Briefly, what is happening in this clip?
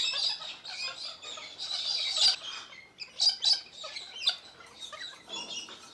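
A flock of galahs (pink-and-grey cockatoos) screeching, many harsh calls overlapping with only brief lulls.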